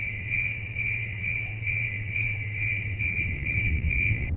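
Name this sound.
chirping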